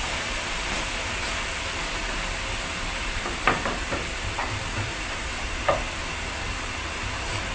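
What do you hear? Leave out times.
Diced carrots and onion sizzling in a little water in a nonstick frying pan, a steady hiss.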